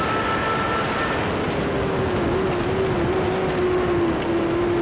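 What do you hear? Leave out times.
Sport motorcycle engine recorded onboard at track speed, over steady wind rush. Its pitch falls as the bike slows for a corner, climbs back in steps as it accelerates through the gears, holds high on the straight.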